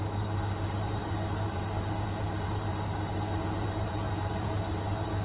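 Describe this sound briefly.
Bendix front-loading washing machine in its final spin at up to 1000 rpm, its drum spinning an unbalanced load.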